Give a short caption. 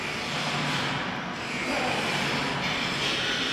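Steady, even rushing noise of a CO2 laser cutting machine's fans and blowers running.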